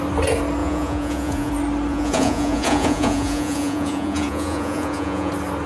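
Kitchen handling at a gas stove with an iron tawa: a light click about half a second in, then a cluster of sharp knocks and clicks around two and a half seconds in, over a steady low hum.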